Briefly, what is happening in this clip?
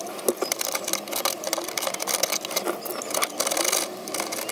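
Hardened expanding foam being cut and scraped level with a knife against the refrigerator's plastic liner: a fast run of scratchy strokes.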